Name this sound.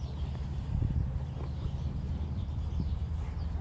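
dogs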